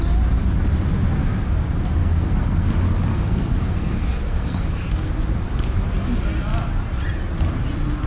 空軍一村, Hsinchu City - small Park
in the small Park, Childrens play area, small basketball court, Binaural recordings, Sony PCM D100+ Soundman OKM II